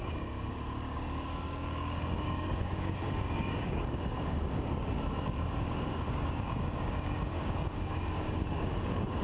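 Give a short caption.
1979 Yamaha XT500's single-cylinder four-stroke engine pulling along the road, its pitch rising repeatedly as it accelerates.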